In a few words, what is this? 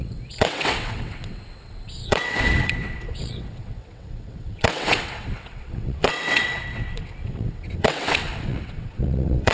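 pistol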